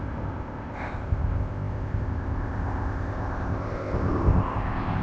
Dvorakova ulica, Maribor, Slovenia - corners for one minute
one minute for this corner - Dvorakova ulica, by the street
8 August 2012, ~15:00